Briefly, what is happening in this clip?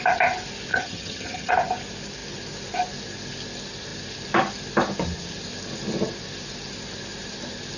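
Butter melting with a quiet sizzle in a nonstick pot.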